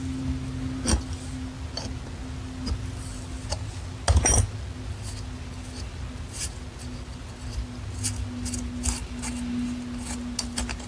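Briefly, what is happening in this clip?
Small metallic clicks and ticks of an adjustable wrench and fingers working the brass needle jet holder loose from an aluminium Mikuni two-stroke carburetor body.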